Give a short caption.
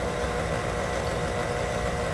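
Steady hum from a running kitchen appliance.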